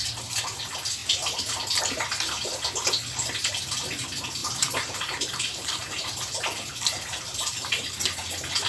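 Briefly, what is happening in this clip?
Close-up eating sounds: fingers picking through rice and fried catfish with sambal, and chewing, over a steady fine patter like light drizzle and a low steady hum.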